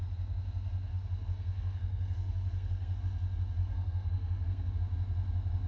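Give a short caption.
Diesel-hauled Bangladesh Railway passenger train approaching and passing close by: a steady low engine rumble with rail and wheel noise, growing louder as the coaches come alongside.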